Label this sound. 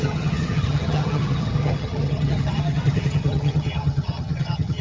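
motorcycle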